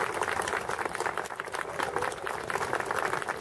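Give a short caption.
Audience applauding, a dense patter of many hands clapping at once.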